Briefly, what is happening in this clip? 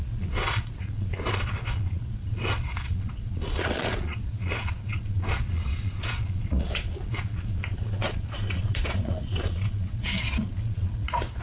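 A person chewing kettle-cooked potato chips with the mouth full.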